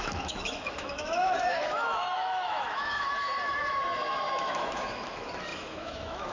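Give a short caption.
Badminton play echoing in a large sports hall: rackets striking shuttlecocks and shoes squeaking on the wooden court floor, with rallies running on several courts at once. Voices and calls from players carry through the hall.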